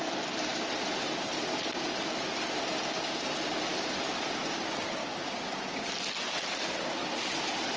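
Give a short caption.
Clothing and a plastic trash bag rustling and crinkling as garments are picked up and handled, in several short bursts, over a steady background hum.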